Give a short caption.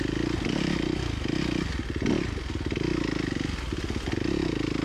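Enduro motorcycle engine ridden along a single-track trail, its pitch rising and falling constantly as the throttle is opened and closed, with occasional knocks.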